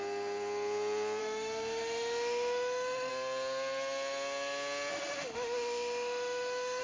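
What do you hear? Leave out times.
Kawasaki ZX-25R's 249 cc inline-four through an Orion aftermarket exhaust, revving high and rising and falling in pitch under way.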